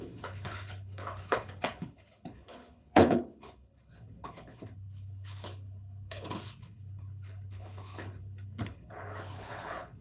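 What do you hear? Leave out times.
Kitchen items being handled and set down: a string of knocks, clicks and light clatter with some rustling.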